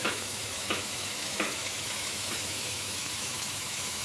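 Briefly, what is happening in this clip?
Fish nuggets sizzling in a nonstick wok with a little water and no oil, a steady hiss.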